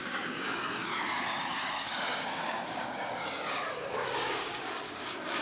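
Radio-controlled scale model jet flying past, its engine a loud, steady rushing whine that falls in pitch as it goes by and swells again a few seconds later on another pass.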